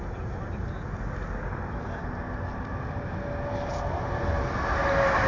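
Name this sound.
siren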